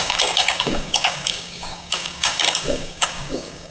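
Typing on a computer keyboard: faint keystroke clicks in quick, uneven runs.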